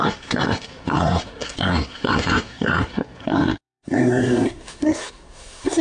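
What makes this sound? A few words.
pig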